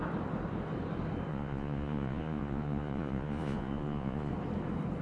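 Steady low rumble of a container ship and its harbour tug running close by, over the wash of choppy harbour water.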